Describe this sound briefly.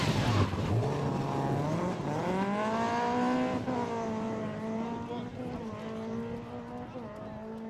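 Rally car engines revving hard through a tight bend, two cars one after the other. Each is heard with its engine pitch climbing and dropping as it brakes, shifts and accelerates away. Between the two passes there are a couple of sharp cracks.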